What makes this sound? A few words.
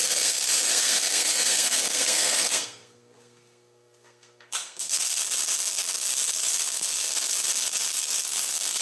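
arc welder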